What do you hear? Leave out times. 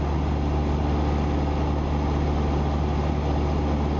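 Cessna 172's piston engine and propeller running at a steady, unchanging pitch.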